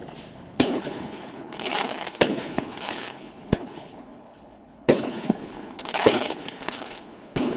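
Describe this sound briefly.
Aerial fireworks going off.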